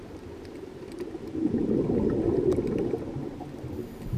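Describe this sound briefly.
Scuba regulator exhaust bubbles from a diver breathing out, heard underwater through a GoPro waterproof housing.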